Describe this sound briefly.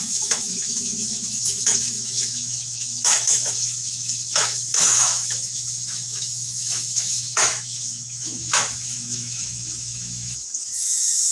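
Ground beef sizzling in a frying pan, with irregular clicks and knocks of a utensil against the pan and the counter.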